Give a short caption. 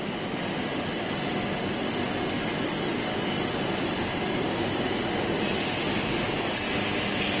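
Twin-screw plastic sheet extrusion line running: a steady machine hum and whine with a constant high-pitched tone.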